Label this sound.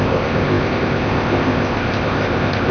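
train station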